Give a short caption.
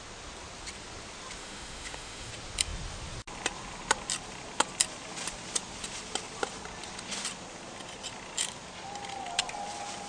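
Knife slicing a fresh root held in the hand.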